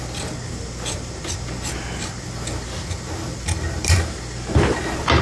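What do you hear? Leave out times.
Wool suiting cloth handled on a cutting table.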